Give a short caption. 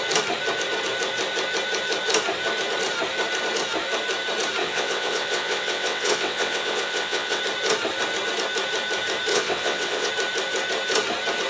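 Sharp XE-A107 cash register's built-in receipt printer running continuously, feeding out a long printed strip line by line with a steady mechanical whir and regular ticking.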